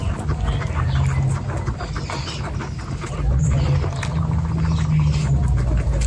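Guinea pigs rustling and nibbling in loose straw bedding: scattered soft ticks and crackles over a low steady rumble.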